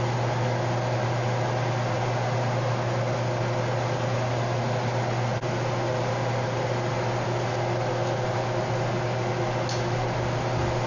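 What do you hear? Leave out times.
Steady hum of a kitchen appliance motor, even and unchanging.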